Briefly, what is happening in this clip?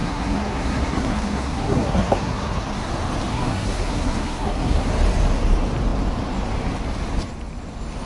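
Steady city street traffic noise.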